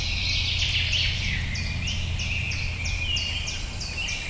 Boowald - sound atmo on a normal day in spring
This the sound atmosphere during a normal day in spring: Birds, airliners cracking sounds in the forest.
Glashütten, Switzerland